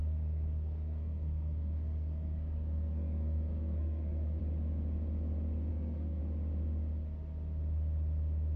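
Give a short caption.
Aquila single-engine light aircraft's piston engine and propeller droning steadily, heard inside the cockpit at climb power after takeoff.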